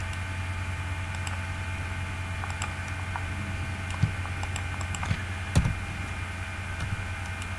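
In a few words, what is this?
computer keyboard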